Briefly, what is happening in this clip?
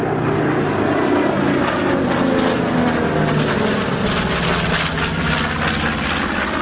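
F4U-4 Corsair's Pratt & Whitney R-2800 radial engine at takeoff power as the fighter lifts off, a steady propeller drone.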